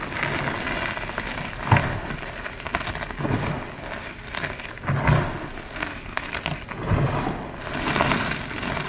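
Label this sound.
gym chalk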